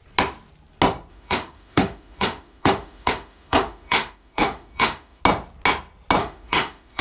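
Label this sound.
hammer on anvil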